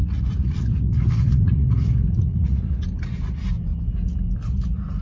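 Close-up eating sounds: chewing and small scrapes and crackles from fingers picking at cheese fries in a foam takeout container, over a steady low hum.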